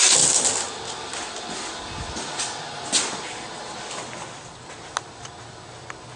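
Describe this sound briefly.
Toilet flushing.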